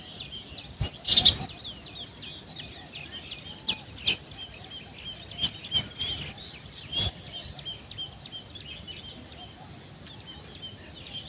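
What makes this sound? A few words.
birds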